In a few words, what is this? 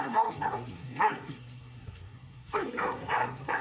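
dog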